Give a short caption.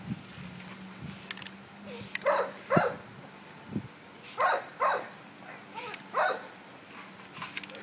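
Short hisses from an aerosol spray-paint can in use, with a dog barking now and then.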